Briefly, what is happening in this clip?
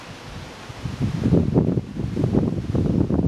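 Wind buffeting the microphone: a loud, irregular low rumble that comes in gusts.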